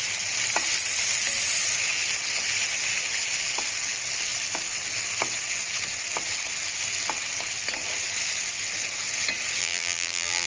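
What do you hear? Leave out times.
Sliced tomatoes and chopped onion sizzling in hot oil in a non-stick pot, stirred with a wooden spoon that gives faint taps against the pan.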